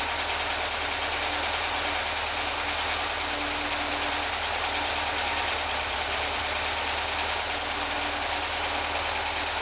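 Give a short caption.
Powerhaus-built 2110cc air-cooled VW flat-four with twin carburetors, running steadily at idle on an engine stand.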